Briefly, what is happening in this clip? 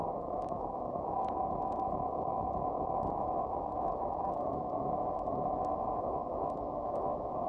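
Ambient musique concrète recording: a steady, dense, muffled noise texture like radio static, with a few faint held tones inside it and sparse faint clicks.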